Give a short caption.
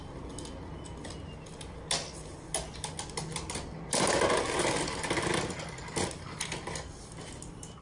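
Beyblade Burst spinning tops clashing in a plastic stadium: rapid rattling clicks and knocks as the tops strike each other and the stadium walls.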